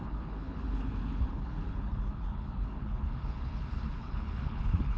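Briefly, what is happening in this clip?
Steady low rumble of a parked vehicle's engine idling, heard from inside the cabin.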